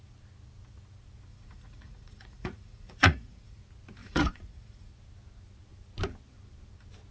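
A few short clicks and knocks from a power-supply circuit board being handled on the bench, four in all, the loudest a little under three and a half seconds in. A faint steady low hum runs underneath.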